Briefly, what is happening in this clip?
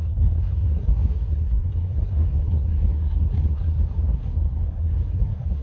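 Steady low rumble of a car driving, heard from inside the cabin: engine and tyre road noise.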